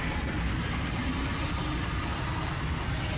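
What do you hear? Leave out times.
Toy O-gauge 0-4-0 dockside switcher steam locomotive with tender running on three-rail track.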